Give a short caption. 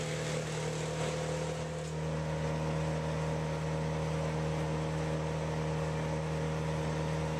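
Trailer-mounted brush chipper running at a steady pitch.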